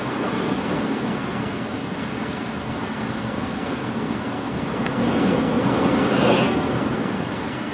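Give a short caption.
Low, steady rumbling drone from the stage production's soundscape.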